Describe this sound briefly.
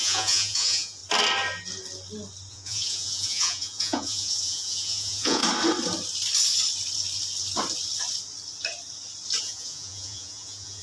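Slotted metal spatula scraping and knocking irregularly against a large metal wok while stir-frying snow peas and shrimp. A steady hiss of frying runs underneath, and there are a few sharper clanks.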